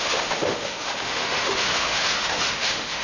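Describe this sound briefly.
Several people crumpling and tearing sheets of newspaper.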